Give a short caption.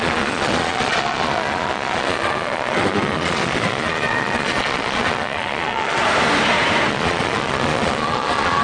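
Ice rink sound during hockey play: a steady wash of skates scraping and carving the ice, with faint players' calls mixed in, in a large hard-walled arena.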